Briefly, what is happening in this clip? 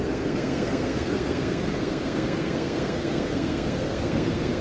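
Steady rushing of a small mountain creek's water running over rocks, an even hiss with no breaks.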